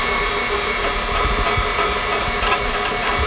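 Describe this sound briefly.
Rotary floor buffer running steadily, a steady drone with several held tones, as its 100-grit sanding screen scuffs a cured metallic epoxy floor to knock off burrs.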